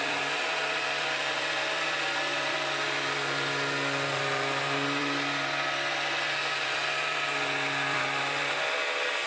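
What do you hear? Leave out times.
Electric angle grinder with a cutting disc running continuously as it cuts into a drum, a steady motor whine with cutting hiss.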